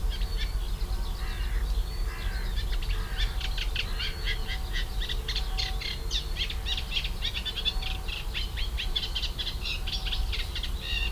Berlin, Tempelhofer Feld - former shooting range, ambience
08:00 Berlin, Tempelhofer Feld
Deutschland, 2 June 2020